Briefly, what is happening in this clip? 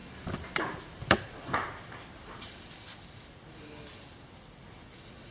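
Hands handling a small object.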